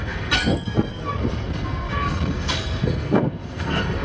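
Freight train's covered hopper cars rolling past close by: a steady rumble broken by a run of sharp knocks from the wheels over the rail and brief high metallic squeals.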